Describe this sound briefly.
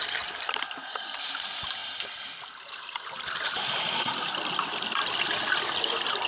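Underwater bubbling hiss and crackle of scuba divers' exhaled bubbles in a flooded cave, heard through an underwater camera, with scattered small clicks.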